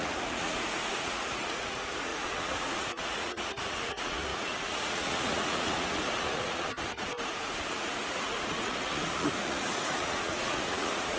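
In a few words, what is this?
ocean surf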